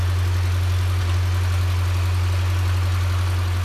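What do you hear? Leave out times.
Antique farm tractor engine idling steadily with a low drone.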